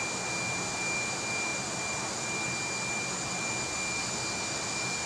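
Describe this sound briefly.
Steady industrial machinery noise: a loud, even rush with a constant high whine.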